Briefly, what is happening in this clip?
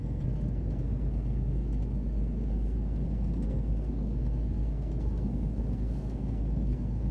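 Steady engine drone and road rumble inside a truck's cab while driving at road speed.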